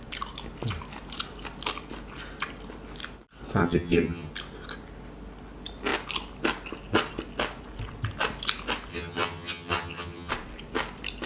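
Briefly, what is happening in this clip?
Close chewing and crisp crunching of raw food.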